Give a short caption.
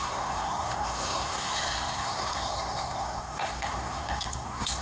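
Beef steak sizzling faintly in a small frying pan over a log-stove fire, with a handful of sharp clicks of a metal utensil against the pan.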